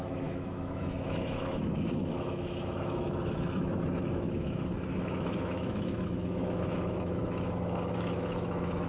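Antonov An-2 biplane's nine-cylinder radial engine and propeller running steadily as it flies overhead, with a brief louder rush of noise about one and a half seconds in.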